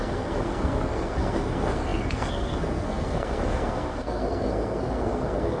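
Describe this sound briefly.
Forest ambience: a steady wash of wind through the leaves, with a few short, high bird calls scattered through it.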